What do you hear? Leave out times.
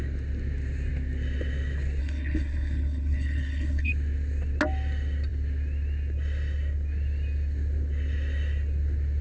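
Steady low drone of a fire engine's pump running.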